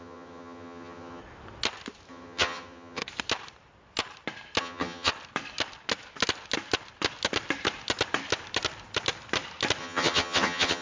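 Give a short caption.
Paintball markers firing: a few single shots.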